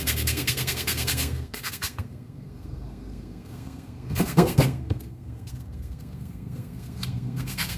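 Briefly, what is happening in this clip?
Handwork sounds from building a small model plane.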